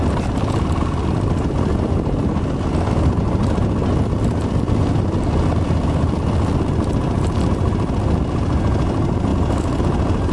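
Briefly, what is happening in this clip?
Honda TRX 350 ATV's single-cylinder four-stroke engine running steadily while the quad is ridden through powder snow.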